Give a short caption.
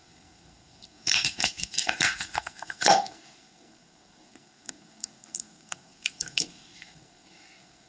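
Slime being worked by hand, giving sticky crackles and clicks in short bursts with silent pauses between them.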